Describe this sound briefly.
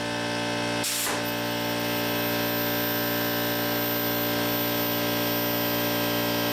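An air compressor runs steadily while a pneumatic can crusher is cycled over and over, each stroke a short burst of air, about a dozen of them at uneven intervals.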